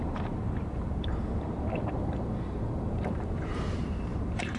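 Steady low rumble of a car interior, with a few faint clicks and handling noise from a plastic gallon water jug being tipped up and drunk from.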